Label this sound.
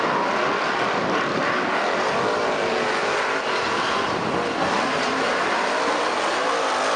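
monster truck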